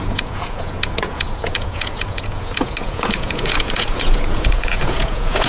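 Small metallic clicks and rattles as a hand tool works the screw holding the plastic trimmer-line guard on an Echo SRM-3610 brush cutter, undoing it. The clicks come irregularly and grow busier about halfway through.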